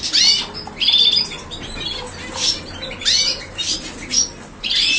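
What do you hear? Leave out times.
Caged canaries chirping faintly.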